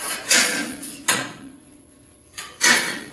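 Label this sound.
hitch latch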